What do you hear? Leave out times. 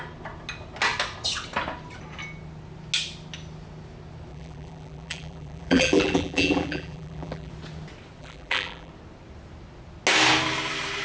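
Metal workshop sounds: clinks and knocks of steel parts and tools handled on a steel bench, with several short louder bursts.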